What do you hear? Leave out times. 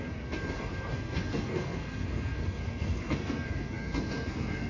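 Freight train cars, gondolas and autoracks, rolling past at close range: a continuous rumble and clatter of steel wheels on the rails, with a thin steady high tone over it.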